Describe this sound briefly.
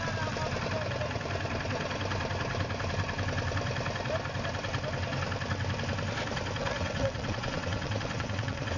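A small fishing boat's engine running steadily.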